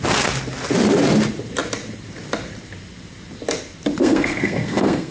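Shirt fabric rustling as it is smoothed and positioned under a sewing machine's presser foot, twice near the start and again near the end, with a few light clicks and knocks from handling at the machine. The sewing machine is not running.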